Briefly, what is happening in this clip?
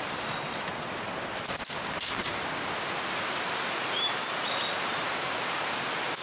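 Steady rush of a valley stream with a few short bird chirps. Scattered sharp clicks and taps come through it.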